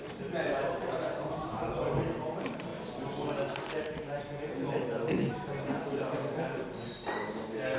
Weingarten, Deutschland - Waiting at the foyer
Waiting for an event to start, drinking a beer and watching the scene
glas, noise, speaking, people, waiting, background, talking
Weingarten, Germany